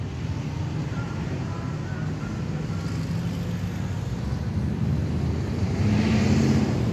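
Road traffic moving slowly past: a steady mix of car engines and tyre noise, with a louder car passing close about five and a half to six and a half seconds in.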